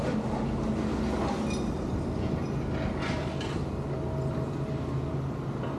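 Long-reach demolition excavator at work: its diesel engine runs steadily under load, with a continuous rattling clatter of machinery and rubble.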